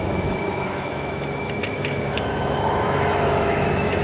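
Diesel engine of a crawler combine harvester running steadily under load as it drives a rotary tiller through a flooded rice paddy, growing slightly louder in the second half, with a few faint clicks.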